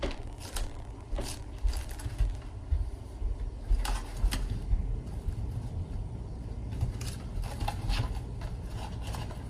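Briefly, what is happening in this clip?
Paper-craft display frame of folded card with metallic panels being handled on a cutting mat: irregular light clicks, taps and rustles as its hinged sections are flexed and the prism inserts are pushed into place.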